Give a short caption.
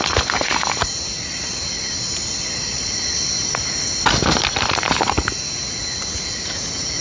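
Steady chorus of night insects such as crickets. Over it come three or four bursts of clicking and scraping as a spoon scoops meat from a foil pouch and taps it into a small metal camping pan.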